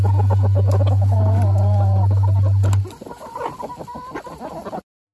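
A flock of chickens clucking and chattering over a steady low hum; the hum stops about three seconds in, leaving the clucking, and then the sound cuts off abruptly near the end.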